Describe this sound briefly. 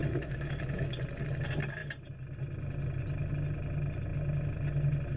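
Engine of a military side-by-side all-terrain vehicle running as it drives along a dirt track, heard up close from its hood: a steady drone with occasional sharp knocks and rattles.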